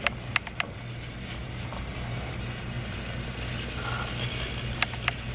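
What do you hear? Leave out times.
Battery-powered Trackmaster toy train running along plastic track.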